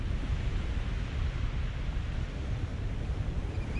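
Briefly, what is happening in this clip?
Surf breaking and washing over a cobble beach, with heavy wind rumble on the microphone.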